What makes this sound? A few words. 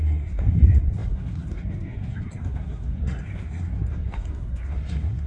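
ambient noise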